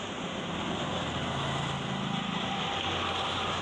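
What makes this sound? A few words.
motor vehicle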